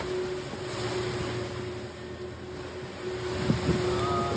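Sailing catamaran's diesel engine running with a steady drone, under wind buffeting the microphone and the wash of waves. A single thump stands out near the end.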